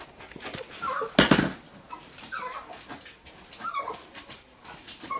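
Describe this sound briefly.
Four-week-old puggle puppy whimpering in repeated short, high calls.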